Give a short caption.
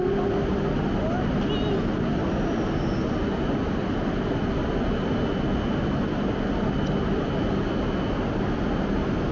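E6 Komachi Shinkansen train creeping slowly along the platform to couple with a waiting E5 Hayabusa, a steady running noise under the station roof.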